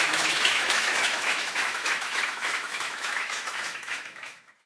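Audience applauding, a dense patter of many hands clapping that fades and then cuts off abruptly about four and a half seconds in.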